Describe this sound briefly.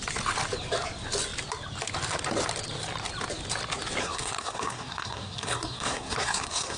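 Live snakeheads and climbing perch flopping in a woven bamboo tray, giving irregular taps and slaps against the bamboo.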